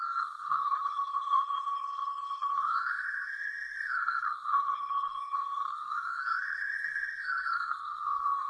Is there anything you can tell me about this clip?
Soundscapes > Urban
Plunger sound recorded in a Basement with a Zoom H5 recorder.